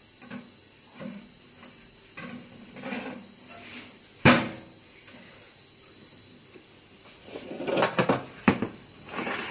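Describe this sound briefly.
Scattered knocks, clatters and scraping of household things being handled during bread making.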